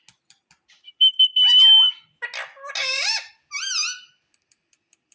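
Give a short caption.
Indian ringneck parakeet calling.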